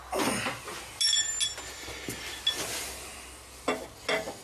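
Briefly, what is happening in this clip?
Hammer blows on a brass drift, tapping the bearing race down on a tractor steering column in its cast-iron steering box.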